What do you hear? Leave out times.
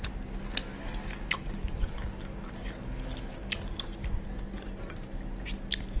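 Close-miked chewing of squid in sambal matah and greens: wet mouth sounds and many small clicks.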